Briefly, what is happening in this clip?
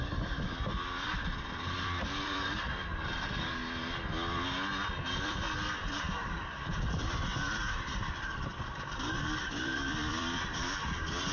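1983 Yamaha IT 250's two-stroke single-cylinder engine being ridden hard off-road, its pitch rising and falling over and over as the throttle is opened and shut, with frequent short knocks throughout.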